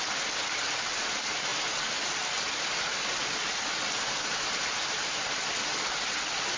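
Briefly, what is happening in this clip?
Heavy cyclone rain falling on a car's windshield and roof, heard from inside the car as a steady, dense hiss.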